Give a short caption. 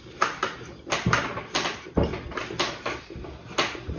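Wooden rolling pin rolling out a sheet of fresh pasta dough on a floured wooden table, with irregular knocks and thuds as the pin is pushed, lifted and set back down.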